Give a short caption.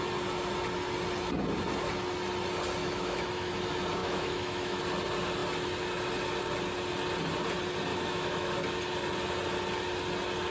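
Metal lathe running while a twist drill in the tailstock drill chuck is fed into the spinning workpiece: a steady machine hum with a steady tone.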